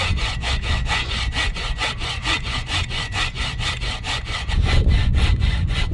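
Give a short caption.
Folding bow saw cutting through a dead, lichen-covered log with quick, even push-and-pull strokes.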